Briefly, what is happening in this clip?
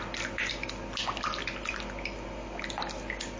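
Silicone spatula stirring milk, oil, egg and lumps of softened butter in a glass bowl.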